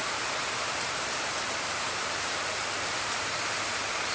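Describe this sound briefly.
Steady, even rushing noise with a faint low hum underneath, unchanging throughout.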